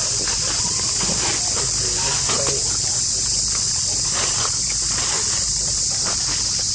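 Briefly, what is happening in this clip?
Steady high-pitched drone of an insect chorus, with faint scattered rustles and clicks.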